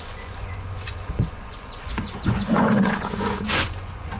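Rustling leaf mulch, then a bucket of squash and cabbage trimmings tipped out onto the worm bed: a brief rustling, slumping dump about three seconds in, followed by a short knock or scrape.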